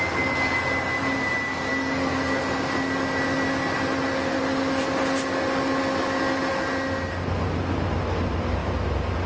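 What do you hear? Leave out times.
Amtrak passenger train with GE P42DC diesel locomotives rolling past, its engines and wheels making a steady rumble.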